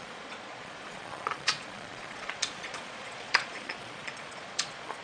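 Close-up chewing of a mouthful of hamburger steak: quiet mouth sounds broken by about half a dozen short sharp wet clicks and smacks, scattered irregularly, two of them louder.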